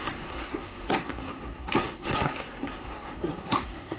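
Small cardboard box being opened by hand: a few sharp snaps and crackles as the taped flaps are pried and pulled apart, the loudest about a second in.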